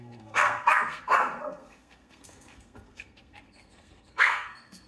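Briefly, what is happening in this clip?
Dog barking in short runs of high, sharp barks.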